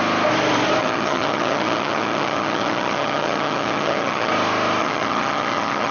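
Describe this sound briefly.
Wood splitter's 5 hp engine running steadily while driving a newly installed two-stage hydraulic pump on its test run, as the ram is cycled out and back.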